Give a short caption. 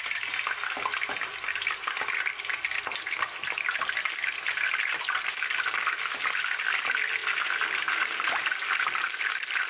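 Marinated chicken pieces frying in hot oil in a pan.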